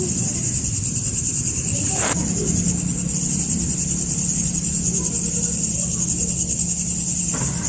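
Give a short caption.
Crickets chirring in a steady, high-pitched night chorus, over a low background hum.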